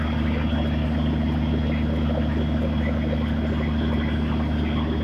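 Caterpillar diesel generator set's engine running steadily: an even low drone with a thin high whine above it.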